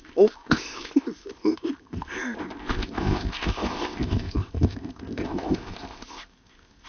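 A golden retriever wading and splashing through shallow lake water, the water sloshing around her legs, with a few short, sharp squeaky sounds in the first two seconds.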